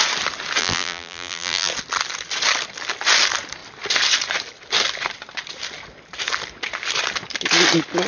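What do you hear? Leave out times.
Dry fallen leaves crunching and rustling underfoot.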